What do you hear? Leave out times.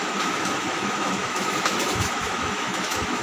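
A plastic shopping bag and packaged items rustling and crinkling as they are rummaged through and handled, over a steady background hum.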